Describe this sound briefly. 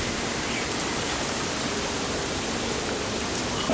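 Leaves being picked by hand from garden plants over a steady outdoor hiss.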